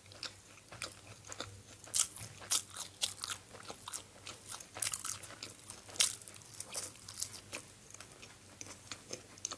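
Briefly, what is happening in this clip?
Close-miked chewing of soft steamed momos (dumplings): irregular mouth clicks and smacks, over a low steady hum.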